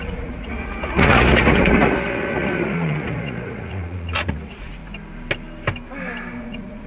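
A sudden loud bang about a second in, a car collision as heard from inside a dashcam car. Then an engine's pitch falls steadily as it winds down, a few sharp clicks follow, and an engine hums steadily near the end.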